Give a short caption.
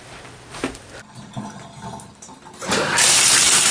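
A few faint knocks and rustles.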